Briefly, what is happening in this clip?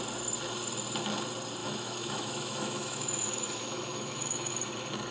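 Drill press running steadily while a quarter-inch tap-drill bit cuts into soft aluminum.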